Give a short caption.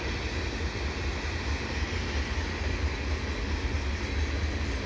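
Canadian Pacific freight train passing, led by AC4400CW and ES44AC diesel locomotives: a deep steady rumble of the locomotives gives way to the steady rolling noise of freight cars on the rails.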